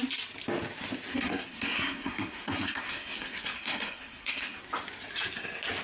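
A cardboard box and snack packets being handled and packed away: an irregular string of knocks, taps and crinkles, with a few sharper knocks along the way.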